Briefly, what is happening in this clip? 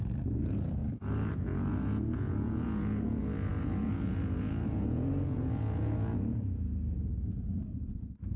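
Can-Am Outlander XMR 570 ATV's V-twin engine revving hard while churning through deep mud.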